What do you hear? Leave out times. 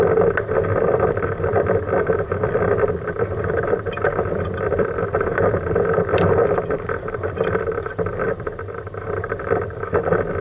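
Kuschall K-Series manual wheelchair with a FreeWheel front wheel rolling on asphalt: a steady rolling rumble and frame rattle, with scattered sharp clicks and ticks along the way.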